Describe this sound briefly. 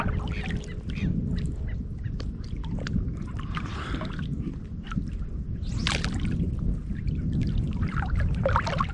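Strong wind buffeting the microphone over lapping water, with birds calling repeatedly in the background.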